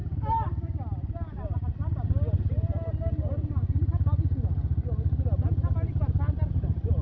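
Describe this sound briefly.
Small motorcycle engine idling steadily, a low, even running note.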